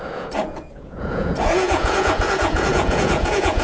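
Royal Enfield Himalayan BS6 single-cylinder engine being turned over by its electric starter in a cold start at about 2 °C. The cranking begins about one and a half seconds in as a fast, even rhythm, and the engine has not yet caught.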